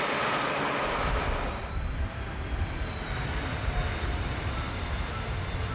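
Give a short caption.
Four jet engines of a landing Boeing 747 freighter: a low rumble that grows steadily louder as it comes in over the runway.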